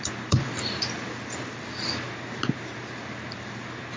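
A few isolated clicks of computer keys over near silence, the loudest about half a second in.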